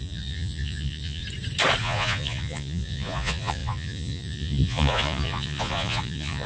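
Muddy shallow water sloshing and splashing as a bamboo plunge basket is pushed down into a flooded rice field, with a few sharp splashes, the loudest about two seconds in.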